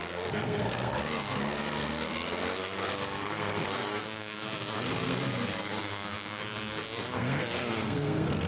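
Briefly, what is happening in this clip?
Several four-cylinder demolition derby cars revving and running at once, their engine pitches rising and falling over one another.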